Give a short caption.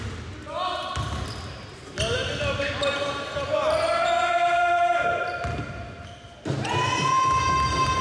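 Basketball bouncing and dribbling on a hardwood gym floor, echoing in the large hall, among players' voices.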